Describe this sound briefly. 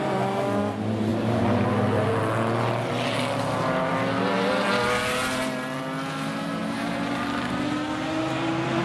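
Historic touring race cars, among them BMW E30 M3s and a Porsche 911, running through a chicane one after another. Several engines are heard at once, their pitch dropping and rising again and again as they brake, change gear and accelerate away.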